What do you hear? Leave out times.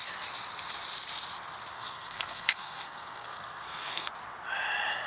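A rubber boot wading into flooded, muddy ground.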